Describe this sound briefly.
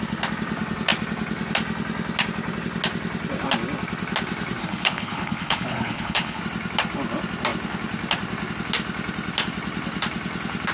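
A small engine running steadily.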